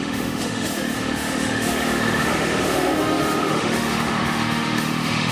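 Kubota RTV utility vehicle's engine running as it drives past, growing louder to a peak about halfway through and then fading as it pulls away.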